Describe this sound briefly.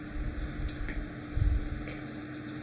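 A few faint computer mouse clicks over a steady low electrical hum.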